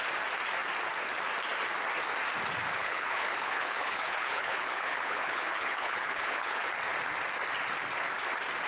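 Audience applauding steadily at the end of a piece, a dense, even clapping that neither builds nor fades.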